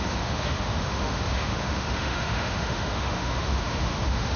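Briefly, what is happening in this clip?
An adult dog and a puppy play-wrestling.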